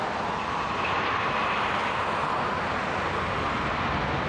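Boeing 737 MAX's CFM LEAP-1B jet engines running steadily as the airliner rolls along the runway at speed: an even roar of engine and air noise.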